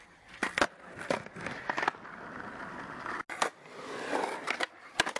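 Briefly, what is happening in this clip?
Skateboard tricks on concrete: wheels rolling, with many sharp clacks of tails popping and boards landing, and a stretch of the board scraping along a concrete ledge.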